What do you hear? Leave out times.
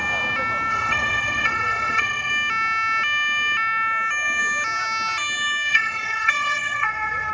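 Motorcade escort siren approaching and passing. It begins as a fast warble.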